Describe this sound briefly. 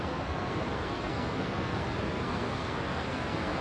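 Steady rushing of a mountain river flowing over stones and small rapids.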